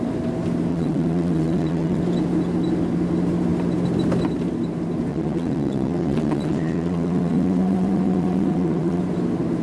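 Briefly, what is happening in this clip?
Car driving at steady road speed: a continuous low engine hum and tyre noise on the road, with the engine's pitch drifting gently as the speed changes.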